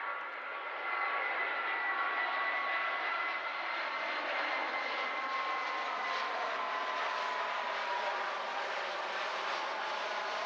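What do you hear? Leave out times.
Airbus A319's twin CFM56 turbofan jet engines passing low overhead on final approach with gear down.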